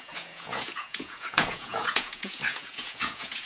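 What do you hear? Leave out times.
A pit bull and a puppy play-fighting over a slipper on a hardwood floor: dog vocal sounds mixed with many short sharp clicks and scuffles from their tussle.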